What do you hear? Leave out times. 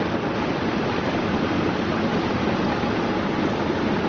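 Running water of a stream: a steady, even rush with no breaks.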